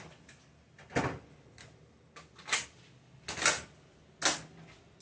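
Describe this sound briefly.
A string of about seven short clatters and rustles, the handling of tools out of view, with quiet gaps between them.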